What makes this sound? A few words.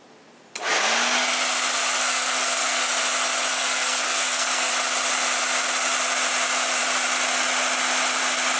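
hair dryer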